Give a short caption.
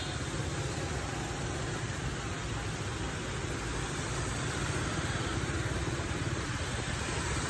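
Steady low engine and road rumble of a motorbike riding in city traffic.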